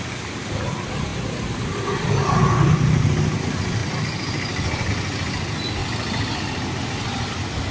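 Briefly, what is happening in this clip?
Road traffic through a flooded street.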